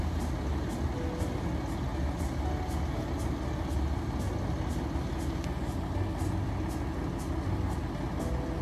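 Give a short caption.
Garbage truck's diesel engine running at a steady idle while the truck stands stopped for a bin pickup.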